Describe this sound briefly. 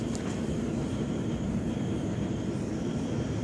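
Steady low rumbling background noise.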